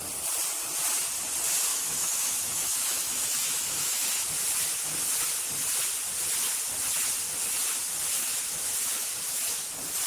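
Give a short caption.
Stainless steel paddle mixer running loaded with test product.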